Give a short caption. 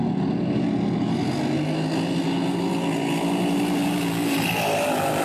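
Racing hydroplane engines running hard at speed across the water, a loud steady engine note from several boats.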